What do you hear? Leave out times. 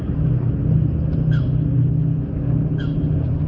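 Boat engine running with a steady low hum.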